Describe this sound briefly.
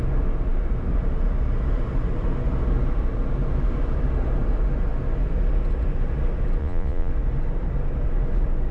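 Suzuki Alto cruising at steady speed, heard from inside the cabin: a constant low rumble of tyres and engine with a steady hum over it.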